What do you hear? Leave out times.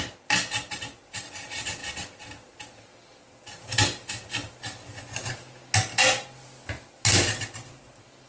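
Irregular clicks, taps and light rattles of small metal hardware being handled by hand: M3 bolts, springs and nuts fitted through a PCB heatbed into the aluminium bed plate.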